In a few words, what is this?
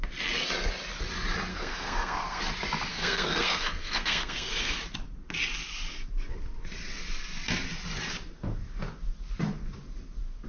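charcoal drawing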